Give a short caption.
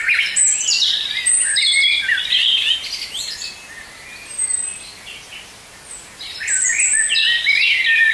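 Birds chirping and singing, many short overlapping calls.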